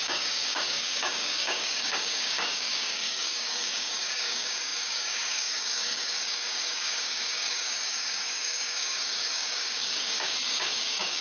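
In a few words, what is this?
torch and hammer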